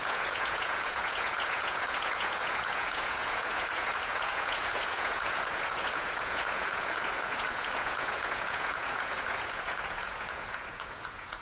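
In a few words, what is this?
applause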